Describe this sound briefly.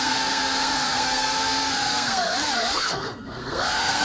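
GEPRC Cinelog 35 cinewhoop FPV quadcopter's brushless motors and 3.5-inch ducted propellers whining steadily in flight.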